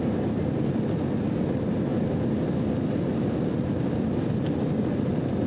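Steady drone of jet engines and rushing airflow heard inside an airliner cabin in flight, deep and even.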